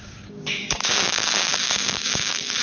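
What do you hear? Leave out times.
Miller 252 MIG welder arc on a steel truck frame rail, running .030 wire with 75/25 shielding gas and welding vertical-up with the wire speed turned down: a steady loud crackling hiss in four runs.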